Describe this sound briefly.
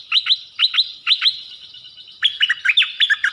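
Stripe-throated bulbul singing: about eight phrases of fast, chattering repeated notes separated by short pauses.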